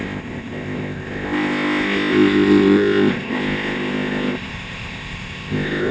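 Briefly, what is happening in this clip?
Yamaha YZ450F's single-cylinder four-stroke engine heard onboard under riding, revving up and down with the throttle.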